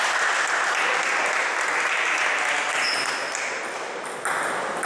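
Table tennis balls clicking off bats and tables at several tables at once, scattered irregular ticks over a steady wash of hall noise and distant voices that slowly fades.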